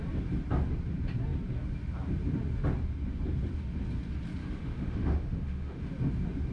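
Passenger train heard from inside the carriage: a steady low running rumble, with a few irregular sharp clacks as the wheels pass over rail joints.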